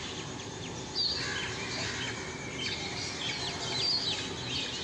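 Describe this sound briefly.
Many birds chirping and calling over a steady low background noise.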